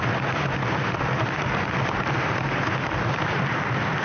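Members of a legislative chamber applauding with a dense, steady patter of desk-thumping and clapping.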